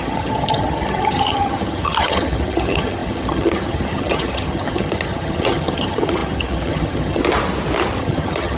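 Close-miked chewing of crispy fried chicken wing, with scattered crunches and wet mouth clicks; the loudest crunches come a couple of seconds in and again near the end.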